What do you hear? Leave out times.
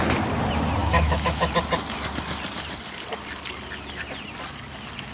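A flock of domestic ducks and geese bathing in a shallow puddle.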